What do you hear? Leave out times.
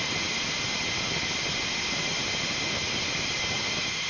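F-15E Strike Eagle twin jet engines running on the ramp: a steady high whine over a loud hiss.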